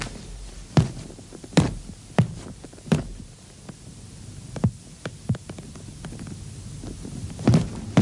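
A series of about a dozen short, soft knocks at irregular intervals over a low steady hum.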